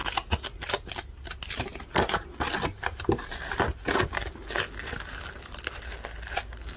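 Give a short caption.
Scattered light clicks and knocks of small parts being handled.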